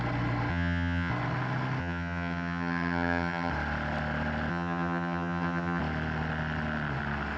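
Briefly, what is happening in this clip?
Onboard sound of a BMW F800GS's parallel-twin engine under way, its revs rising and falling again and again through the bends, over a steady rush of wind noise.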